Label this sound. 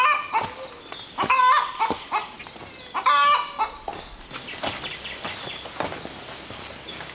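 chicken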